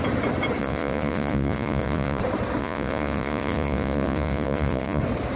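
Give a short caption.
Tracked hydraulic excavator working a rock pile some way off: a steady, even noisy engine rumble with a scatter of small crackles.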